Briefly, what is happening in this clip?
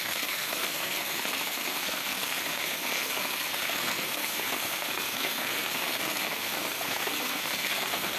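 Steady rain falling on a wet cobblestone street, an even hiss.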